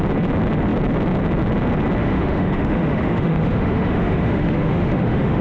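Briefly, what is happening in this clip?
Loud, steady motor-and-propeller drone from a small electric FPV model aircraft's onboard audio, heard through a noisy, distorted analog video link.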